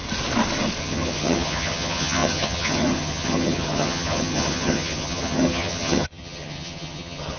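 Chopped onion and tomato sizzling in hot oil in a clay pot, stirred with a wooden spatula that scrapes the pot about twice a second.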